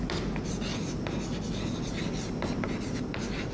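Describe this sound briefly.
Chalk writing on a blackboard: faint scratching of the chalk across the board, with several sharp taps as the chalk strikes it to start strokes.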